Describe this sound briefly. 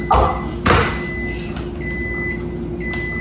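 Over-the-range microwave oven in use: its door clacks open and a dish is set inside, the door shuts with a loud clack.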